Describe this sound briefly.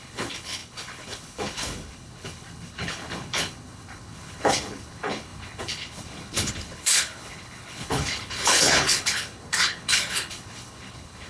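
Scattered knocks, clicks and rattles of things being handled and moved about in a garage.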